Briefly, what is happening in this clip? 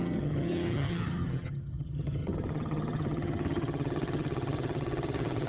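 Dirt bike engine running and being revved, its pitch rising and falling a few times.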